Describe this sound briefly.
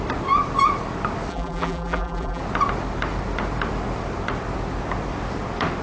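Chalk writing on a blackboard: irregular taps and scratches of the chalk.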